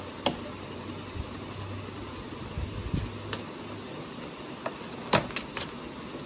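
Hands fitting plastic and rubber intake parts in a car's engine bay make scattered light clicks and knocks, the loudest about five and a half seconds in. A faint low hum runs underneath.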